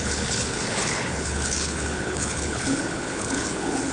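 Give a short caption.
Steel ladle spreading dosa batter in circles on a hot dosa griddle: a faint wet swishing with scattered soft sizzling crackles, over a low hum that comes and goes.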